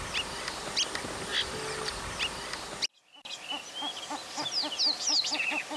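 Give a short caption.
Several birds chirping and calling, with quick high chirps and trills.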